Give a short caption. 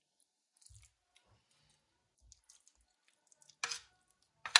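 Metal spoon stirring a thick mayonnaise salad in a cut-glass bowl: soft wet mixing sounds with irregular scrapes and clinks of the spoon against the glass.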